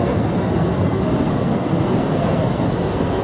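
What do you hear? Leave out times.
Steady rumbling background noise with no single clear source.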